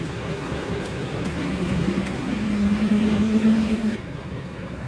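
A motor vehicle's engine running, its drone growing louder and rising slightly in pitch, then cut off abruptly about four seconds in.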